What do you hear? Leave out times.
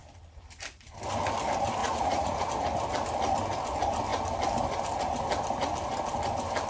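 A painting turntable spinning a canvas: a steady rumbling whir with rapid fine ticking from its bearing.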